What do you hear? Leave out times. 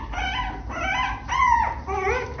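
A young puppy crying and whimpering over and over in short high-pitched cries.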